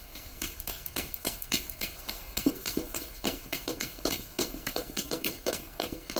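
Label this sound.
knocking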